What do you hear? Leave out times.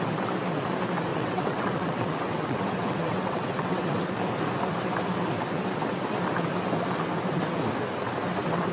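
Steady rain falling: an even hiss with fine scattered drop patter that holds unchanged throughout.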